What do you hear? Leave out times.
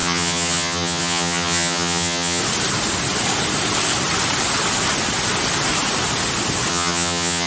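White water of a fast mountain stream rushing over boulders, a steady, unbroken rush.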